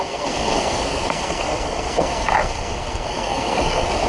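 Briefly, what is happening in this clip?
Water rushing and splashing along a sailboat's hull under way, mixed with gusty wind noise on the microphone. Indistinct crew voices come through at times.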